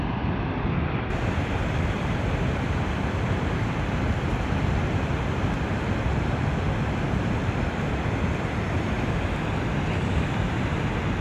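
Steady rush of a flood-swollen river's flowing water, mixed with wind buffeting the microphone.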